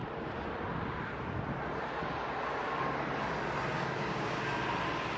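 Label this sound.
vehicle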